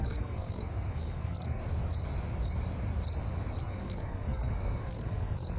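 Insects trilling: a steady high-pitched buzz with irregular louder pulses about three times a second, over a low steady hiss.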